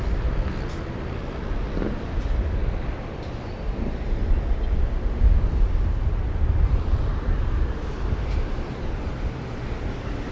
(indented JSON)
{
  "title": "Rua 03, Setor Central",
  "date": "2009-09-21 17:10:00",
  "description": "GOIÂNIA do alto do Prédio",
  "latitude": "-16.67",
  "longitude": "-49.25",
  "altitude": "748",
  "timezone": "America/Sao_Paulo"
}